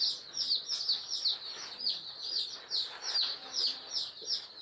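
Chicks of native (desi) chickens peeping: a continuous run of short, high, falling peeps, several a second.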